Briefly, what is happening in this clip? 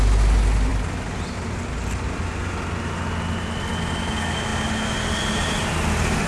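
Street traffic.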